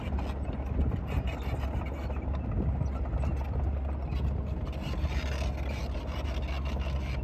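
Crawler bulldozer at work pushing soil level: its diesel engine runs with a steady low drone under a rapid clatter and scraping from the steel tracks and blade.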